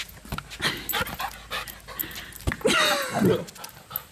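A dog panting and whimpering as it leaps to bat at a balloon, with scattered sharp taps and a louder wavering cry about three seconds in.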